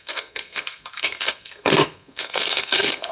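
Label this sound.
booster pack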